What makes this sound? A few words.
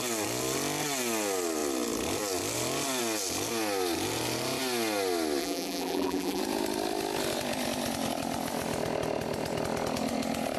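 chainsaw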